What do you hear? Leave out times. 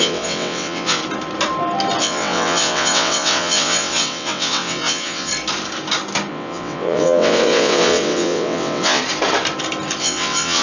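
Coins clinking in a coin pusher arcade machine: many small metallic clicks as coins are dropped in and jostle on the sliding pusher shelf.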